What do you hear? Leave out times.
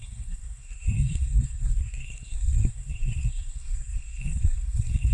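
Tropical forest ambience: a steady high-pitched insect drone with a short chirping call repeated over and over.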